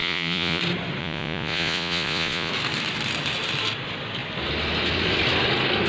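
Stick welding on a steel frame: the electric arc crackling steadily as the electrode burns, with a low hum that grows louder about two-thirds of the way in.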